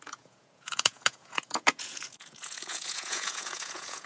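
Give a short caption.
Close-up handling of clip-lock plastic food boxes and plastic treat packaging: sharp clicks and snaps of the plastic lids and latches, with several longer stretches of crinkling and rustling.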